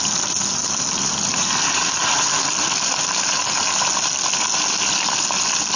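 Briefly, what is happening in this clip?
Chicken pieces frying in a pot of hot oil.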